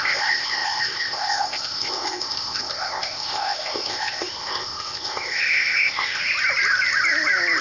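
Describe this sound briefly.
Birds singing in three long bouts of rapid trilled notes, with scattered shorter chirps, over a steady high-pitched insect drone.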